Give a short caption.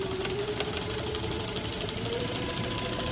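Juki MS-3580 feed-off-the-arm three-needle chainstitch industrial sewing machine running, stitching a lap seam in denim.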